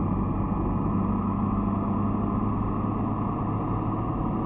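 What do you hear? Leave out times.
A vehicle's engine running steadily, its pitch drifting slowly up and down.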